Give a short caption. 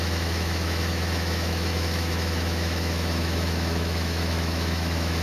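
Cessna 152's four-cylinder Lycoming O-235 engine and propeller in flight, a steady low drone with an even hiss as heard inside the cabin.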